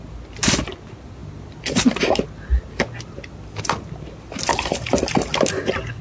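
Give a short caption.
A German Shepherd snapping and lapping at water from a garden hose spray gun: short bursts of spray and splashing.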